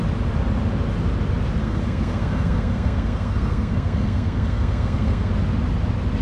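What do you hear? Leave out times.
Steady low mechanical rumble, like engines or machinery running, with a few faint knocks.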